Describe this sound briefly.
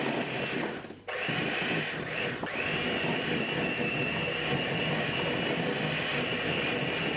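Electric hand mixer running with its beaters in a glass bowl, creaming butter.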